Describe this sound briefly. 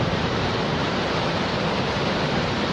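Heavy rain pouring steadily onto a concrete yard and nearby roofs.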